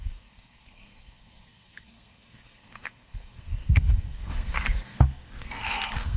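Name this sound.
wind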